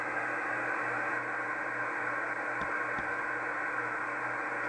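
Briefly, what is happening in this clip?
Amateur radio receiver tuned to a single-sideband signal on the 20-metre band.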